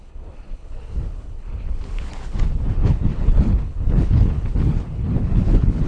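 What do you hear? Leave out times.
Strong wind buffeting the microphone on an exposed summit.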